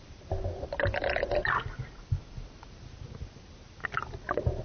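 Water splashing and gurgling around a submerged camera, with knocks, in two bursts about three seconds apart.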